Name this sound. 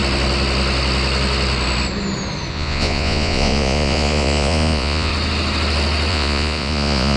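tractor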